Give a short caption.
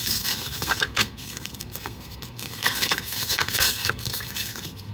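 Paper CD booklet being handled and its pages turned, making irregular rustles and sharp crisp flicks.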